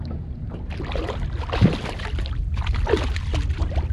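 A hooked speckled trout thrashing and splashing at the water's surface beside the boat as it is being landed, with water sloshing and a steady low wind rumble on the microphone.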